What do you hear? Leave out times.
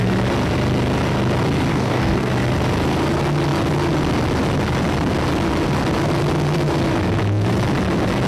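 Mandella long-deck boat's engine running under way, over a steady rush of wind and water.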